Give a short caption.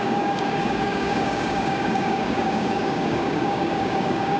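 A Pendolino electric train running into a station at low speed: a steady electric whine over rolling rumble.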